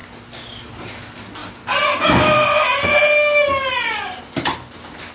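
Rooster crowing once, a cock-a-doodle-doo about two and a half seconds long whose pitch holds and then falls away at the end. A sharp knock follows near the end.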